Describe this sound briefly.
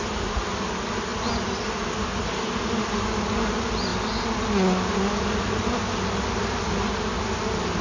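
A large mass of honeybees buzzing steadily as they pour out of a nest inside a car door and cluster on a hive box, driven out by Bee Quick repellent.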